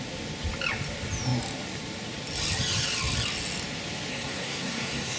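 Spinning reel on a feeder rod while a big carp is played: a light ratcheting from the reel, with a louder buzz of the drag giving line for about a second, from about two and a half seconds in, as the fish pulls.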